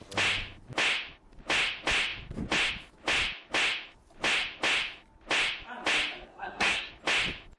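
A rapid, even series of sharp whip-like lashes, about two a second and more than a dozen in all, each with a short swish before the crack, as blows rain down on a person. They stop just before the end.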